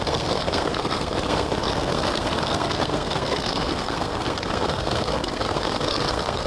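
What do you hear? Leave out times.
Honda Pan-European ST1300 motorcycle's V4 engine running at a steady cruise under constant wind and road noise, as picked up by a camera mounted on the bike; a faint steady engine hum sits under the rush.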